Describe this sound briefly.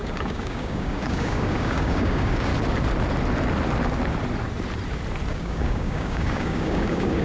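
Wind buffeting the microphone over mountain-bike tyres rolling on a dirt singletrack, a steady rushing rumble with an occasional knock from the bike.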